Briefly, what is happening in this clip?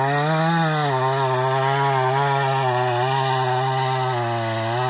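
Two-stroke chainsaw running at high speed under load in a chainsaw mill, ripping a log lengthwise into a slab. Its engine pitch wavers up and down as the cut loads it.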